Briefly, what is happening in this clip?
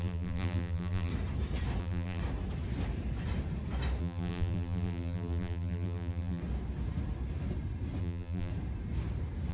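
Freight train of open-top gondola wagons rolling past close by: a loud, steady rumble of steel wheels on rail with a rapid, continuous clickety-clack of knocks as the wheelsets pass over the rail joints.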